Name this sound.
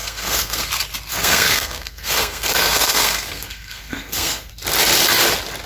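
plastic bag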